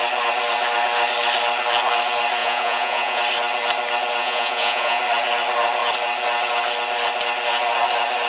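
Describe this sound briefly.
Ridgid oscillating spindle sander running with its smallest spindle fitted, sanding the edges and contours of a 2x4 wood workpiece pressed against the drum.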